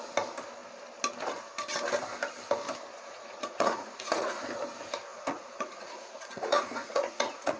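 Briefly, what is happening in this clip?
A ladle stirring chicken pieces through tomato masala in an aluminium pressure cooker pot, scraping and knocking against the pot in quick irregular strokes, over a light sizzle from the cooking.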